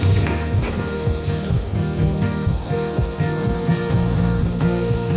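Honeybees of a colony that left its hive buzzing at close range as they cluster on the ground and crawl back up a ramp into the hive, a low hum that comes and goes. Behind it runs a steady high-pitched insect chirring.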